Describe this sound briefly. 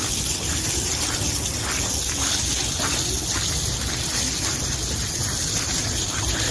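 Steady rushing outdoor noise, with faint footsteps crunching on a gravel path.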